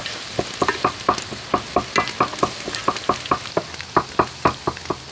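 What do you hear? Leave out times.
Cleaver striking a thick round wooden chopping block.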